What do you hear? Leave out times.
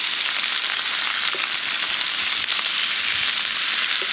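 Diced onions and bell peppers sizzling in hot oil in a cast-iron skillet, just dumped in: a steady frying hiss with scattered small pops.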